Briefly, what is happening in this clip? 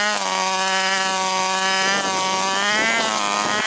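Backpack brush cutter's small petrol engine running at high speed, its pitch wavering up and down as the wheeled cutting head works through grass.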